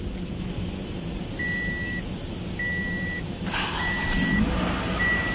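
Toyota RAV4 dashboard warning chime beeping over and over with the ignition on: a single high beep about half a second long, roughly once a second, over a low steady hum. A brief low rumble swells about four seconds in.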